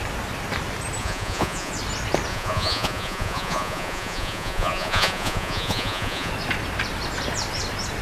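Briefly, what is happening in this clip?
Birds chirping and calling in short, scattered notes over a steady background hiss.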